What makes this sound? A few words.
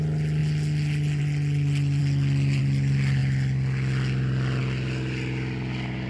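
aircraft engine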